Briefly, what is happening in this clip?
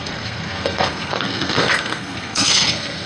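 Wire-mesh skimmer scraping and clinking against a metal kadhai while lifting fried snacks out of hot oil, with the oil sizzling faintly underneath.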